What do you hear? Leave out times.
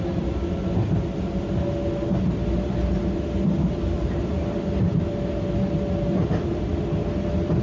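Docklands Light Railway train running, heard from inside the front car: a steady rumble with a thin whine that slowly rises in pitch.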